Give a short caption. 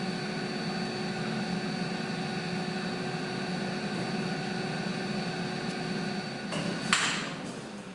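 Small vat milk pasteurizer's machinery switched on with a click and running with a steady hum and whine during pasteurization.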